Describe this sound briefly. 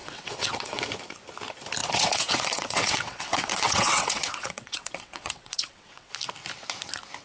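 Close-up crunching of a tortilla chip with popcorn in it being eaten.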